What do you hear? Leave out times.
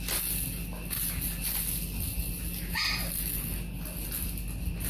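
Boston Terrier puppies at play.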